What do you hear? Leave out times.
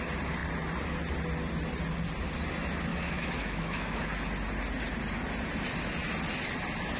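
Busy road traffic: heavy diesel trucks, cars and motorbikes driving past in a steady rumble.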